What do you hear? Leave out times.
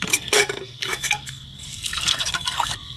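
Liquid poured into a small metal camp pot, with sharp metallic clinks and knocks as the pot and its lid are handled. Crickets chirp steadily behind.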